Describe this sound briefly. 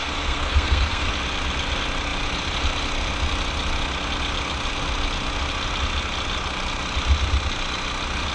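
Off-road go-kart's small engine running under way through a belt-type torque converter, with a gusty low rumble of wind on the mounted microphone.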